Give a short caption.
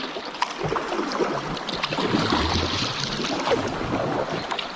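River rapid water rushing and splashing around a kayak hull, with the splash of paddle strokes.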